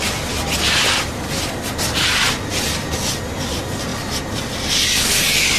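Hands rolling baguette dough on a floured wooden bench: faint rubbing swishes a second or so apart, with a longer one near the end.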